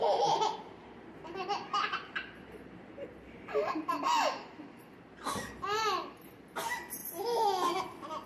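A toddler laughing in repeated bursts of giggles, about five bouts with short pauses between.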